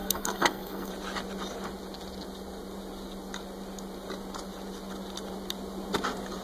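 Light, scattered clicks and ticks of Dupont jumper-wire connectors and fingers working on the header pins of an Arduino CNC Shield V3 as an endstop cable is plugged in.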